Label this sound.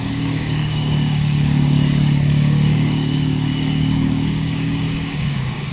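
rooster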